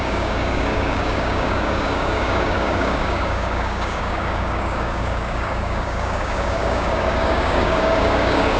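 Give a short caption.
Heavy diesel snow-clearing machine running steadily with a deep rumble.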